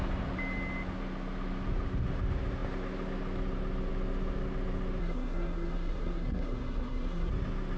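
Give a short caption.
Gusty wind buffeting the microphone over a steady low hum.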